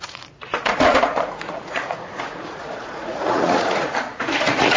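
Skateboard riding the concrete walls of an empty swimming pool: a few sharp clacks of the board and wheels in the first two seconds, the loudest about a second in, then the wheels' rolling noise building as the skater carves up toward the coping.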